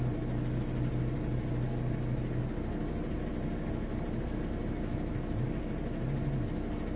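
Semi-truck engine idling steadily, heard from inside the cab; its low hum eases a little about two and a half seconds in.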